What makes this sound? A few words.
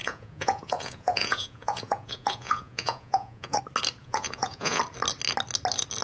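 footsteps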